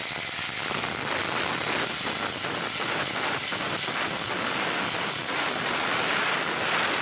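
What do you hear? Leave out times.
Angle grinder grinding weld beads off a steel axe head, a loud steady grinding with a high whine.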